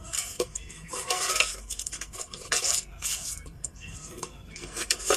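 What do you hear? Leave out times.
Folded paper banknotes being pulled out through the jagged, cut-open top of a thin tin can: irregular rustling and scraping of paper against metal, with the can knocking and rattling as it is handled.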